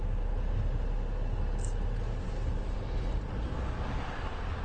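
Steady low rumble of a vehicle driving slowly, heard from inside the cabin: engine and tyre noise, with a little more hiss near the end.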